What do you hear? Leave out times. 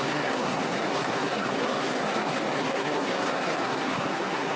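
Shallow stream rushing and gurgling over rocks, a steady even sound of running water.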